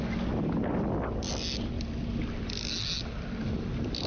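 Jet ski engine running steadily with heavy wind buffeting on the microphone, broken three times by short splashes of spray as the hull meets the chop.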